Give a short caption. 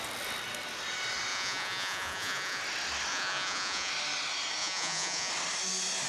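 McDonnell Douglas MD-80 airliner on final approach with gear down.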